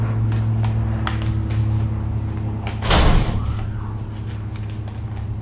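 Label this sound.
paper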